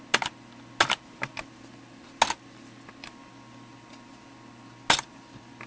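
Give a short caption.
Slow, scattered keystrokes on a computer keyboard, single sharp clicks with uneven gaps, over a steady low hum.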